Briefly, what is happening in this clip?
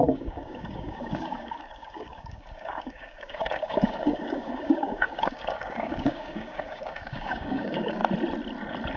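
Underwater sound picked up by a camera held below the surface: irregular water gurgling and sloshing with scattered sharp clicks.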